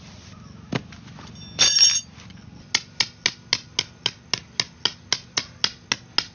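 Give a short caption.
A hammer driving a tent stake into grassy ground.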